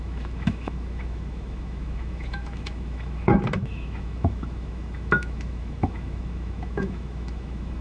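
A wooden spoon clinking and knocking against a glass mug while a sauce is measured out and stirred: about seven separate light clicks, the loudest a sharp knock with a short ring a little under three and a half seconds in.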